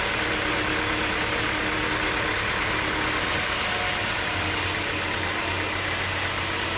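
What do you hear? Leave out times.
Vertical band sawmill running steadily, its blade sawing through a teak log fed past on the carriage: a loud, continuous mechanical hiss and drone.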